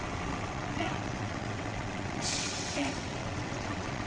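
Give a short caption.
Diesel bus and truck engines idling in a stopped queue.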